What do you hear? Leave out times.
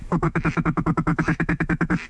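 Duck quacking close by: a few single quacks.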